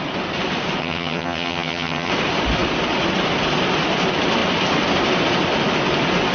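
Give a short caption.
Rain falling on a car's windshield and roof, heard from inside the car as a steady wash of noise.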